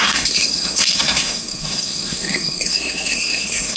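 Steady high-pitched drone of insects in tropical forest. A short rustle comes at the start and a few clicks about a second in.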